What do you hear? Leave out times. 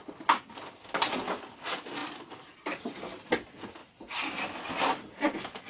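Cardboard box and plastic packaging of a Funko Pop being handled and pulled apart: irregular rustling, scraping and crinkling with sharp clicks, in several louder bouts.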